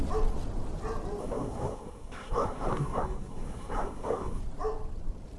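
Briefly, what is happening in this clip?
A dog barking again and again in quick runs of short barks.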